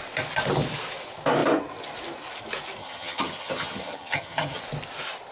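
A spoon scraping and knocking against a bowl as a noodle salad is stirred: a few separate clinks and scrapes, the loudest just before one and a half seconds in, with fainter ones later.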